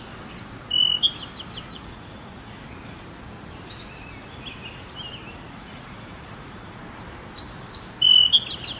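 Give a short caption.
Small songbird singing outdoors.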